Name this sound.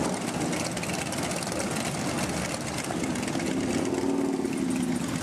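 motorcycle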